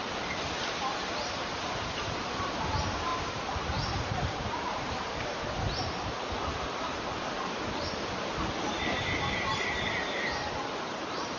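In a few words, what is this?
rooster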